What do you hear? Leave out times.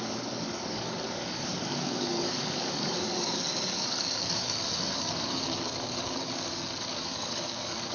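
Lima OO gauge model Class 40 diesel locomotive running on the layout, its small electric motor whirring steadily as the wheels run on the rails.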